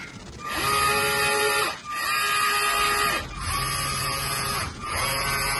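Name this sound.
robot motor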